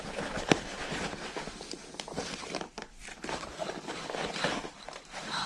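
Hands handling a fabric boonie hat and plastic-wrapped items in a cardboard box: rustling and crinkling, with a sharp knock about a second in and another thump near the end.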